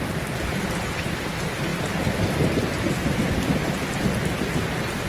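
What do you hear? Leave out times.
Steady heavy rain.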